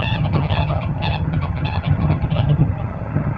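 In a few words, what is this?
goose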